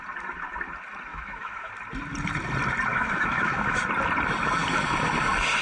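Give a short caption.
Scuba diver breathing through a regulator underwater: a hiss on each inhale and a gurgling rush of exhaled bubbles, repeated in a slow rhythm of about six breaths.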